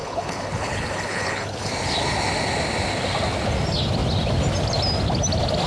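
Outdoor ambience: a rushing noise with a low rumble that swells gradually over the few seconds, typical of wind on the microphone, with a few faint high chirps near the end.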